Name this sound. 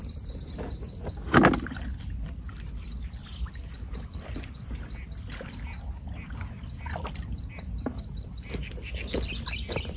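birds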